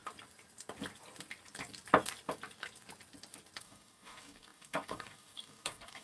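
Irregular knocks and clicks of a kitchen knife cutting raw squid on a wooden cutting board, with a metal turner knocking in a frying pan. The loudest knock comes about two seconds in.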